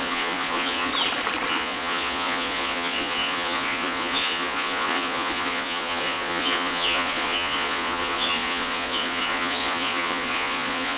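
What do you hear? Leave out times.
A stream running steadily.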